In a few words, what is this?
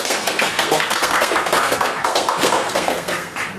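applause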